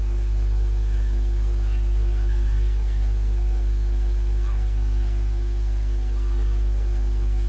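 Steady low electrical mains hum with a stack of steady overtones, unchanging throughout. A few faint, short, distant calls sound over it now and then.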